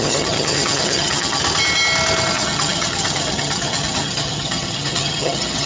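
Street traffic at close range: small engines of motor scooters and an auto-rickshaw running as they pass, with a short high-pitched tone about one and a half seconds in and a brief knock near the end.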